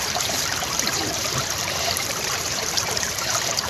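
Steady rushing, trickling noise like running water.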